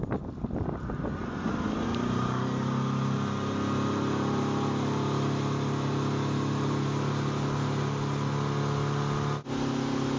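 Motorboat engine throttling up about two seconds in, then running steadily at speed under load while towing an inflatable tube, with a brief break in the sound near the end.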